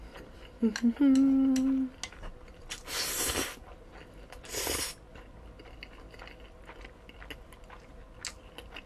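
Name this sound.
slurping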